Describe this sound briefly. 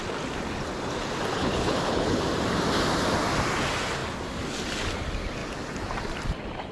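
Gulf surf breaking and washing up the sand at the waterline, the rush swelling and easing with each wave, with wind on the microphone.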